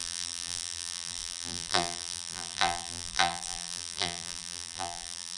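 Diced onion and grated carrot sizzling steadily in a frying pan, sweated gently rather than fried hard. A metal utensil stirring them clicks against the pan about six times from about one and a half seconds in.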